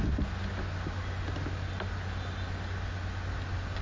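Steady low hum with faint hiss, with a few computer keyboard keystrokes in the first half-second and a single mouse click about one and a half seconds in.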